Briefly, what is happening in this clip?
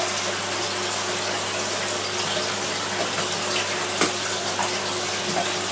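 Marine aquarium filtration system running: water trickling through the sump under a steady low hum from its pumps, with a few faint ticks.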